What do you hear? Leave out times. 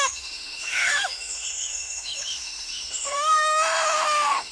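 Chicken squawking loudly: two short calls.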